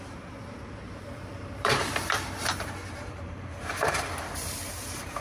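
Aluminium foil roasting tray set onto a wire oven rack and pushed in: a few light metallic clicks and knocks, three close together about two seconds in and one more near four seconds, over a steady low hum.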